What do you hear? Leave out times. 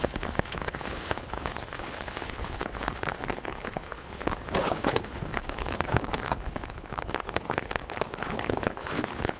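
Steady rain, with many close drop hits ticking through it.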